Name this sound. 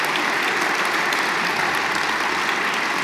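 applause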